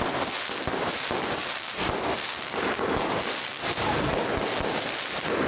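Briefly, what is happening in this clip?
A fireworks display going off overhead.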